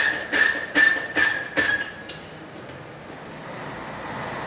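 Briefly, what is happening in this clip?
Mechanic's tools working on a car.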